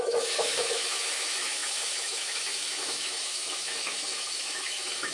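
Chopped onions tipped into hot oil in a pot, sizzling at once and then frying with a steady hiss.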